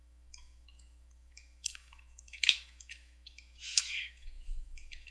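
Soft mouth noises close to a microphone: a few short, wet smacks and breaths about one and a half, two and a half and three and a half seconds in, over a steady low hum.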